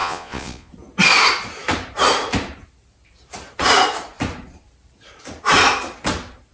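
Man breathing hard from exertion: loud, rushing breaths, roughly one a second with short quiet gaps between them.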